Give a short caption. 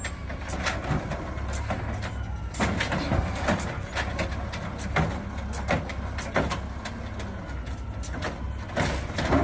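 Natural-gas automated side-loader garbage truck idling while its hydraulic arm grabs, lifts and dumps a wheeled trash cart into the hopper, with repeated knocks and bangs of the cart and arm.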